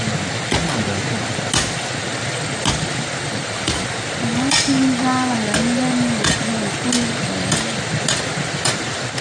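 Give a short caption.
A hand hoe chopping into stony garden soil.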